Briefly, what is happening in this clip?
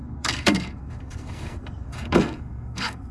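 Knocks and clunks in a small jon boat as a man shifts his weight and stands up in it.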